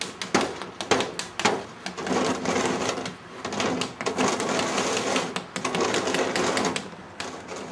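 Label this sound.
tapping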